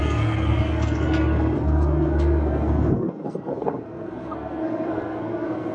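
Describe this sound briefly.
Steady machinery drone and deep rumble on a ferry's enclosed vehicle deck.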